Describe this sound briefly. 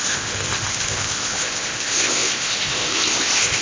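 Small sea waves lapping and washing over a flat rock and shingle at the water's edge, a steady wash.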